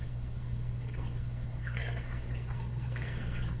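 A steady low hum, with a few faint, scattered handling sounds as an airsoft tightbore barrel with a rubber hop-up bucking is turned in the hands.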